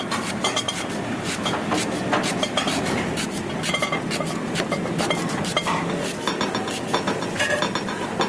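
Chef's knife slicing lemongrass stalks into thin rounds on a thick wooden chopping block: a rapid, uneven run of sharp knife taps on the wood.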